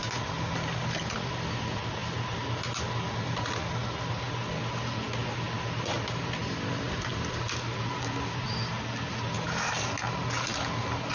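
Small hard-plastic doll accessories clicking and tapping as they are handled and set down: scattered light clicks, then a quick cluster of taps near the end, over a faint steady hum.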